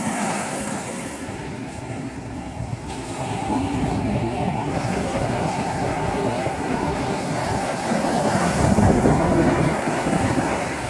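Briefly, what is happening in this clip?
Sea surf: small waves breaking and washing up a sandy beach, a steady rushing wash that eases and swells as the waves come in.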